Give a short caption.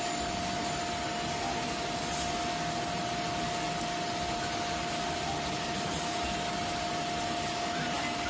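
Lealde TCN-10 CNC lathe running with its chuck and workpiece spinning.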